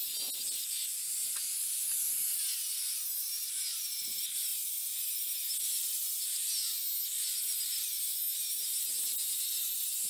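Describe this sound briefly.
Handheld angle grinder grinding the bottom of a steel snowmobile ski, metal on a spinning disc. It gives a steady, high-pitched hiss whose pitch wavers as the disc is pressed into the steel and eased off.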